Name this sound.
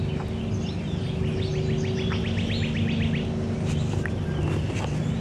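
bird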